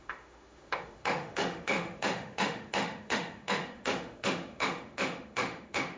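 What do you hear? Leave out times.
Hammer blows on a steel puller clamped to a lathe gearbox shaft, metal on metal, to work a worn, peened-in bearing and shaft loose.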